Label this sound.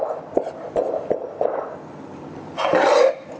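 knife chopping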